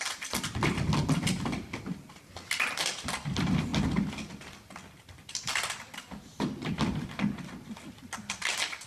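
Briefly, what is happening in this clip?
A group of children clapping and stamping on a wooden stage in a rhythmic body-percussion routine: clusters of hand claps alternate with dull thumps of feet.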